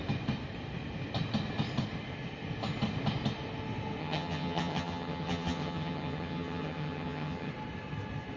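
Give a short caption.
Taiwan Railway E1000 push-pull Tze-Chiang express train passing: a steady rumble of the running train.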